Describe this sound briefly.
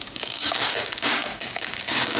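Clear plastic wrap and brown packing tape on a parcel crinkling and tearing as it is pulled open by hand, in irregular rustling bursts.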